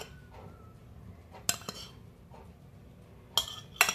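Metal spoon clinking and scraping against a ceramic bowl as sauce is spooned out, a handful of separate sharp clinks spread a second or two apart.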